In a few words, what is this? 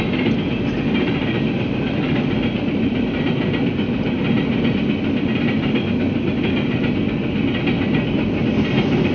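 freight train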